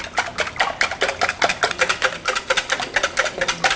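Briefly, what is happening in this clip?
Six eggs and evaporated milk being beaten with a whisk in a bowl.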